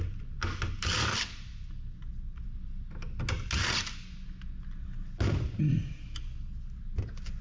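Cordless driver spinning Phillips screws out of a circuit board in two short bursts, with small clicks of handling between. A sharp knock about five seconds in.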